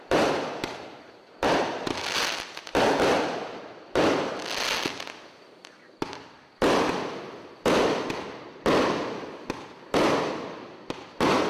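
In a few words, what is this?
fireworks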